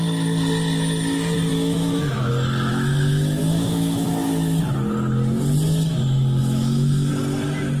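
Car engine held at high revs during a burnout, with tyres spinning on the pavement. The engine pitch drops and climbs back several times as the throttle is worked.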